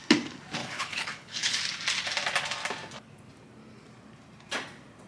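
Snack packaging being handled: a few sharp clicks and taps, then about a second and a half of dry crackling rustle, and one more click near the end.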